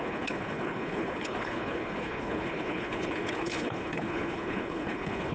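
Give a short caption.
A steady background hum with scattered small clicks and clinks as objects are handled at a wall shelf unit.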